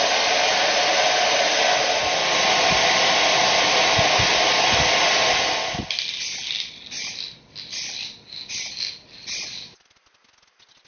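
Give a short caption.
Aerosol spray paint can spraying.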